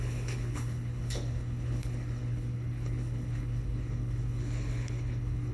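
Steady low mechanical hum with a few faint ticks, the sharpest a single click about two seconds in.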